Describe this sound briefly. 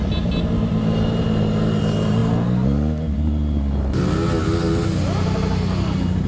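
Motorcycle engines running, with rises and falls in revs.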